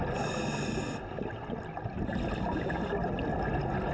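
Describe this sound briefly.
A scuba diver breathing through a regulator, heard underwater.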